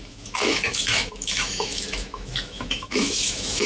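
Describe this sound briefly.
Crisp fried potato sticks (potato murukku) being crunched in the mouth, mixed with a clear plastic snack bag crinkling as a hand rummages in it. The noise comes in irregular clusters of sharp crackles and clicks.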